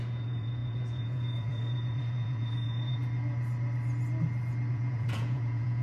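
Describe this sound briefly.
A steady low machine hum.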